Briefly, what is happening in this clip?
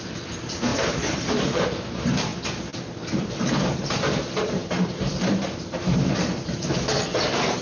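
Okras being washed by hand in a stainless steel kitchen sink: irregular knocks, rattles and splashes throughout.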